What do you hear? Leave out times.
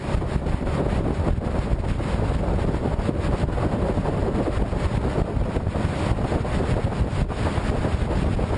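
Steady wind buffeting on the microphone of a Honda CBR sportbike cruising at highway speed, over the motorcycle's engine and tyre noise, which come through as a faint steady hum.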